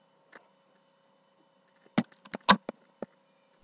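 Scattered sharp clicks: a single one early, a quick irregular cluster in the middle and another just before the end, over a faint steady hum.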